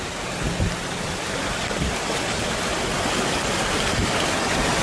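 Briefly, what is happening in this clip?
Fast-flowing muddy floodwater rushing past, a steady roar of water that slowly grows louder, with a few soft thumps.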